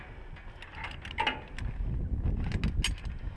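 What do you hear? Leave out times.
Metal climbing hardware (carabiners and lanyard hooks) clicking and clinking irregularly against a steel tower frame as a climber moves, over a low rumble of wind on the microphone.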